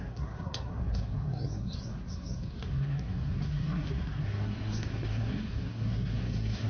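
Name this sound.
birds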